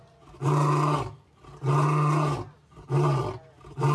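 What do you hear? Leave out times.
Male African lion roaring.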